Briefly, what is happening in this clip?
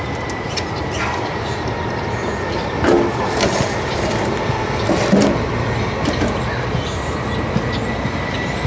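Garbage truck's engine running steadily with a thin, steady whine, broken by four loud clunks spaced over the stretch.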